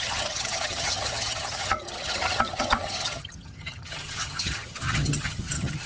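Water poured from a bowl splashes through chopped rice field crab pieces in a stainless steel colander. About four seconds in it gives way to a hand stirring and rubbing the wet crab pieces against the colander, in irregular splashy strokes.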